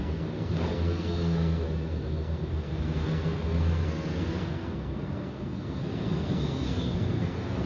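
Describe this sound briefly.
Several small single-cylinder pit bike engines revving up and down as the bikes lap a track inside a large hall.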